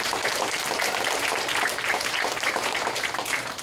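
A roomful of schoolchildren applauding, many hands clapping at once, thinning out near the end.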